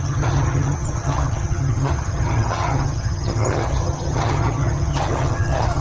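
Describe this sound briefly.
Insects drone steadily in one constant high-pitched note, over a low rumble, with faint irregular rustling.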